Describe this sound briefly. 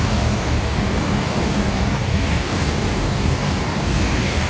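City street traffic.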